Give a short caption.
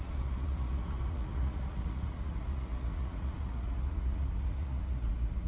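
A motor vehicle driving.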